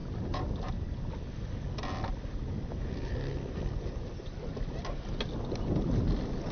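Wind rumbling on the camera microphone, with a few light clicks and knocks from the boat and gear.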